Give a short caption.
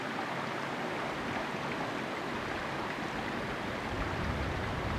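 Shallow woodland stream flowing, a steady rush and trickle of water over riffles.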